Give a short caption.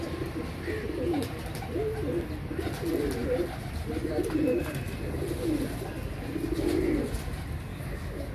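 Domestic pigeons cooing.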